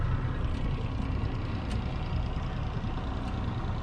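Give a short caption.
Mercury 200 hp V6 outboard running steadily under way, a low steady drone.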